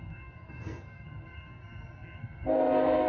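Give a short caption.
CN freight train's multi-tone air horn sounding three long blasts as the train approaches, the last the loudest.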